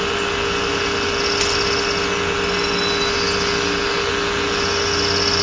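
Steady low hum with faint high, rapid trills repeating every second or two, and a single short click about one and a half seconds in.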